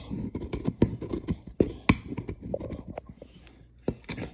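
Pit bull gnawing a large chew bone: irregular crunches and clicks of teeth on the bone, the loudest crack about one and a half seconds in.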